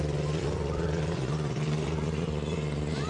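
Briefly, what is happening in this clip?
An engine running steadily and revving up and down several times.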